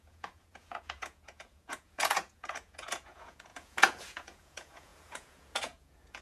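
An 8 mm wrench working a bolt on a side-by-side's plastic front-end panel: irregular metal clicks and ticks, the loudest a little after three and a half seconds in. The sound cuts off suddenly near the end.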